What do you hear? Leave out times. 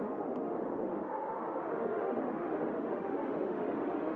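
Airflow buffeting the microphone of a camera mounted on a hang glider in flight.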